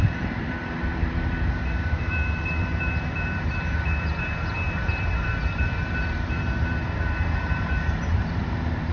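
Low, steady rumble of a Florida East Coast Railway freight train out of sight down the line, with a faint high-pitched ring through the middle.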